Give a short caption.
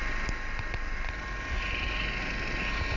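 Helicopter cabin noise with the side door open: a steady engine-and-rotor drone under high, steady turbine and gearbox whines.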